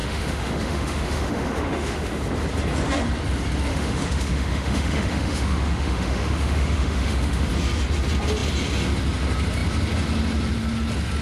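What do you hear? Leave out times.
Freight train of tank cars and open-top gondolas rolling past close by: loud, steady wheel and car noise that runs on without a break.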